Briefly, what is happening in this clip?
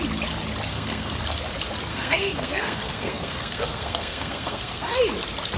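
Pool water trickling and lapping gently as a golden retriever swims across a swimming pool, with faint short voice-like calls scattered over it.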